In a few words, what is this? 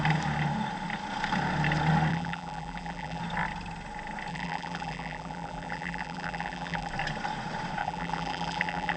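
off-road vehicle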